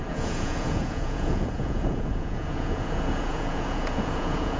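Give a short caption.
New York City subway train pulling slowly out of an elevated station.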